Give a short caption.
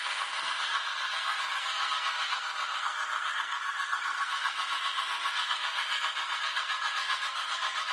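Model train running on its track: a C&O H-8 2-6-6-6 steam locomotive model and a string of metal and wooden freight cars rolling along, a steady clattering whir of wheels on rail.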